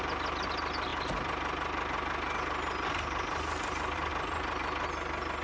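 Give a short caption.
Small motor of a miniature model tractor running steadily, driving a toy chaff cutter through a belt and flywheel.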